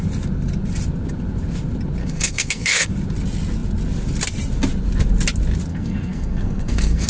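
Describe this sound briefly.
Packing tape pulled off a handheld tape dispenser and pressed down onto a cardboard box.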